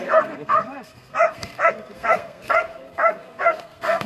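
A hunting dog baying at a wild boar: a steady run of barks, about two a second, with a short pause about a second in.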